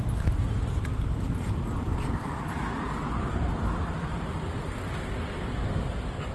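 Steady road traffic noise from a busy street: cars, trucks and motorbikes passing.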